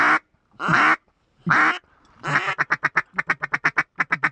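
Hunting duck call blown to bring in ducks: a few long, drawn-out quacks, then a fast run of short quacks at about six a second, in two bursts.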